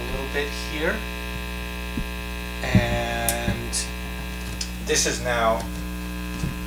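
Steady mains hum from a plugged-in Fender Twin Reverb guitar amp left idling with no notes played, with faint voices in the background now and then.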